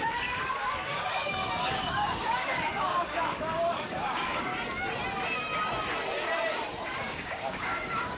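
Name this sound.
crowd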